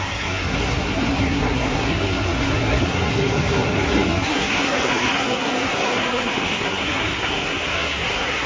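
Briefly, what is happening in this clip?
Semi-truck's diesel engine and road noise heard inside the cab while driving on a highway: a steady low rumble.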